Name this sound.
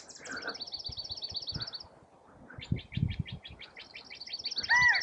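quail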